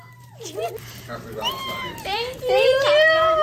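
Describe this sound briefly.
High-pitched, gliding voices squealing and exclaiming.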